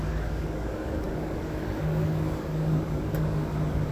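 2013 Chevrolet Equinox's 2.4 L four-cylinder engine running at a steady idle with a low hum, and a single short click near the end.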